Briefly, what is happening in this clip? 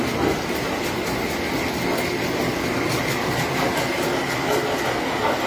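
Tinplate toy trains running on metal track.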